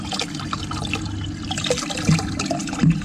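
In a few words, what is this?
water pouring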